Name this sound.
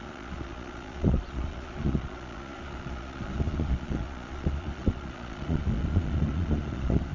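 wind noise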